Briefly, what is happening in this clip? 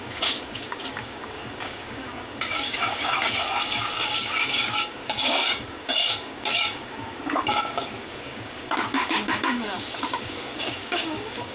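A metal utensil clanks and scrapes in a metal cooking pan.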